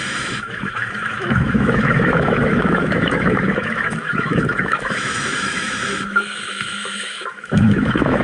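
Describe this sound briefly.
Scuba diver breathing through a regulator underwater.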